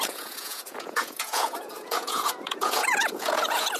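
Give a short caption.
A hand float rubbing and scraping over a wet textured render on a wall, in short irregular squeaky strokes.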